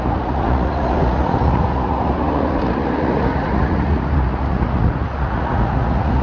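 Wind rushing over a chest-mounted GoPro microphone on a moving road bike, mixed with road traffic; a steady, deep, rough rush with no breaks.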